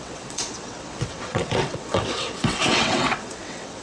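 Small plastic clicks and handling taps as Lego minifigure pieces are fitted together, about half a dozen spread over a few seconds, the loudest just before two seconds in. A short rustle follows about three seconds in.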